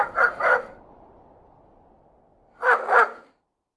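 A dog barking: three quick barks right at the start, then two more about three seconds in, over a faint background that fades away.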